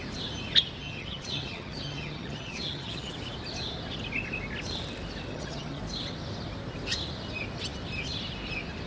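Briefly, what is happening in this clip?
Small birds chirping over a steady background.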